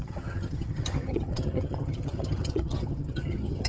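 Scattered light clicks and taps of chopsticks against bowls and plates, a few irregular strikes over faint steady background noise.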